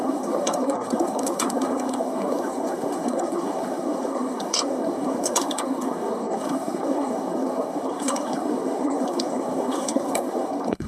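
Light metallic clicks of a carburetor and its mounting nuts being handled and fitted onto the engine's studs, a few sharper ones about one and a half, four and a half and five and a half seconds in, over a steady hiss. The hiss cuts off abruptly with a sharp click near the end.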